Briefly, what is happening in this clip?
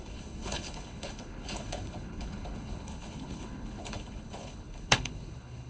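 Computer keyboard typing: quick irregular key clicks.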